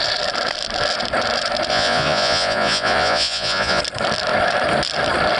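Lines being hauled through the winches and blocks of a Farr 30 racing sailboat: a run of rattling, whirring strokes about a second each with short breaks between, over a steady rush of wind and water.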